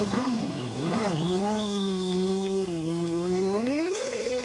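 Sportbike engine revved in quick blips, settling to a steady speed, then rising and held at high revs near the end, as during a stunt.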